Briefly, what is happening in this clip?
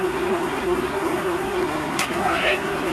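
Circle sawmill running idle between cuts: the blade and its drive give a steady, even hum with no change in pitch.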